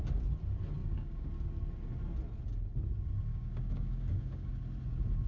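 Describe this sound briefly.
Off-road 4x4's engine working under load in clay ruts, rising and falling in revs as the vehicle pushes through with its diff locks engaged.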